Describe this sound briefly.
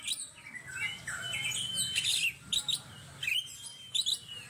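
Oriental magpie-robin (kacer) singing loudly in full contest form. Sharp, high sweeping notes.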